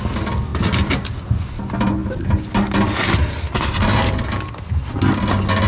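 Hand rivet gun being squeezed stroke after stroke to pull a pop rivet into an aluminium shield: its jaws and levers click and rattle about once a second, with a sharper click about five seconds in.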